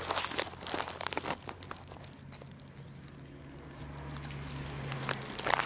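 Close crackling and rustling on cloth bedding, with clusters of short clicks in the first second and a half and again near the end, quieter in between, over a low steady hum.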